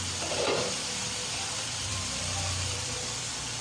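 Peas and tomatoes sizzling in a nonstick pan on a gas burner over medium-high heat, a steady hiss with a low hum beneath. A single sharp clink sounds just under a second in.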